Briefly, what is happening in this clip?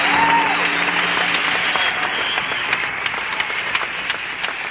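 Concert audience applauding and cheering after a live rock performance.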